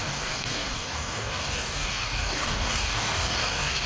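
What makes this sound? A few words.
water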